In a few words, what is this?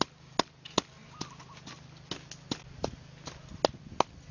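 pounding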